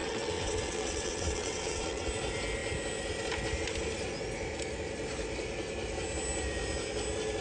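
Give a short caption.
Steady whining drone of a 1:14 CAT 374F RC excavator's motors working as it digs soil, with irregular low rumbles underneath.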